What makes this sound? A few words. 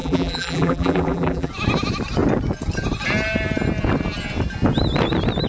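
goat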